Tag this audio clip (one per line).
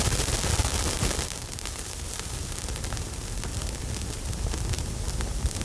Medieval
flame
Torch
fantasy